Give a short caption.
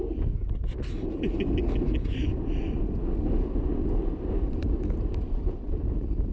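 Steady low rumble of wind and sea noise on an open fishing boat.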